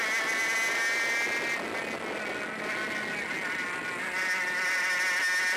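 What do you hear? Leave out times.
A 100cc two-stroke kart engine at racing revs, its high buzzing note climbing in pitch.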